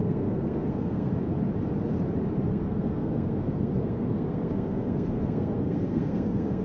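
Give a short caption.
Airliner cabin noise in cruise flight: the engines and the air rushing past the fuselage make a steady, low-pitched drone that holds level throughout.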